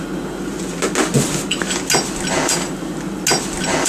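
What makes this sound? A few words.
lighter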